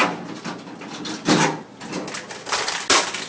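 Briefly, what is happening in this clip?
Short rustling and handling noises.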